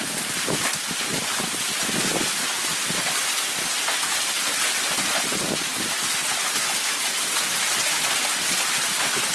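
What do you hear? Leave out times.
Hail mixed with heavy rain pelting the lawn, pavement and shrubs: a dense, steady patter of countless small hard hits.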